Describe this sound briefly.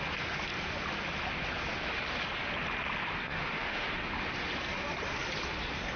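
Steady wash of noise from floodwater standing in a street, with a few faint clicks scattered through it.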